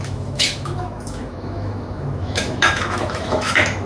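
Eggs being cracked into a stainless-steel mixing bowl: a handful of sharp taps and clinks of shell on metal and on a small plate.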